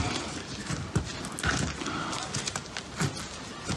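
A few faint, irregular clicks and taps of fingers working at a laptop's keyboard and plastic case as the keyboard is being lifted out.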